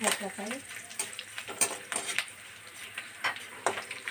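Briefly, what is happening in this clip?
Metal spatula scraping and clinking against a metal kadhai as curry leaves, dried red and green chillies and dal sizzle in hot oil, being fried crisp.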